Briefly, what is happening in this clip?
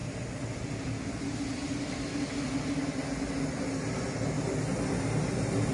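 Continuous brush-screw potato washing and peeling machine running loaded with potatoes.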